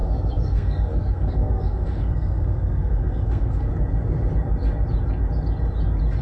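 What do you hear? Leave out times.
Many short chirps from small birds, coming in quick runs, over a steady low rumble that is the loudest thing throughout.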